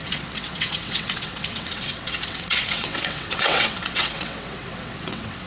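Foil wrapper of a trading-card pack crinkling and tearing as it is opened, a run of short sharp crackles with the loudest about three and a half seconds in.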